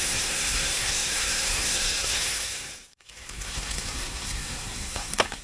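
Steady hiss of green bamboo tubes steaming over a wood fire. After a cut, quieter fire noise with scattered crackles and one sharp pop near the end.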